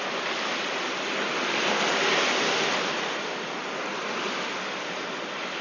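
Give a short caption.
Soft rushing noise like wind or surf.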